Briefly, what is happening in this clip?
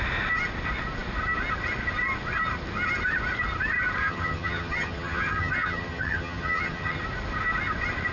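A flock of snow geese calling: many short, overlapping honks that go on without a break, faint.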